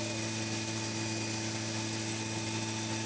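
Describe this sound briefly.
Yuan Lung YL-15302-R+B CNC router machining a wood panel: the spindles and cutters run steadily, a continuous mechanical hum with a high steady whine over it.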